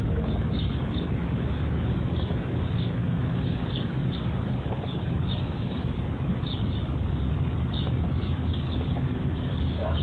Godoy Cruz, Mendoza, Argentina - Barrio y pajaritos.
Entre arboles, pajaros y animalias se funden en el fondo con el ruido de la ciudad.
7 July, 16:15